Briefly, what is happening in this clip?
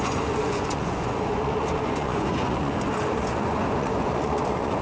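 Hitachi EX15-1 mini excavator's diesel engine running steadily under load while the arm digs dirt.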